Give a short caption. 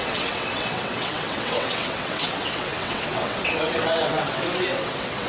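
Press photo-call room.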